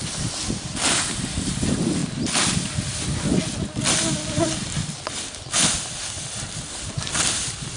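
Hand scythe swishing through tall grass and weeds, six strokes about one every second and a half, with the rustle of falling stalks between them.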